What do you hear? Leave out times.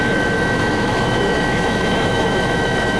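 Helicopter engine and rotor noise heard from inside the cabin in flight: a steady, loud din with a constant high whine running through it.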